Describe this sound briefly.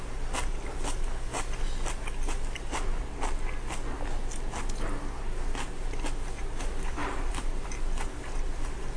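A man chewing mouthfuls of crunchy stir-fried cabbage and rice close to the microphone, with many short, sharp crunches, over a steady low hum.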